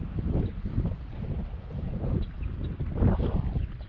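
Wind buffeting the camera microphone: a low, uneven rumble that swells in gusts, strongest about three seconds in.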